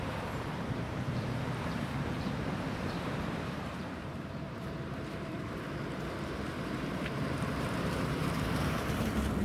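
Road traffic on a wet road with wind rumbling on the microphone; a truck's engine grows louder near the end as it approaches.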